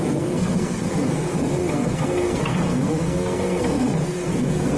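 CNC router's rack-and-pinion gantry drive motors whining as the head makes a series of moves. Each move is a tone that rises in pitch and falls back, about half a second to a second long, over a low hum.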